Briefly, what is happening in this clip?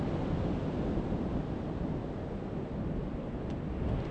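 Surf breaking on a beach, with wind buffeting the microphone.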